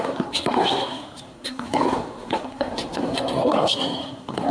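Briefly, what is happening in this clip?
Tennis rally on a hard court.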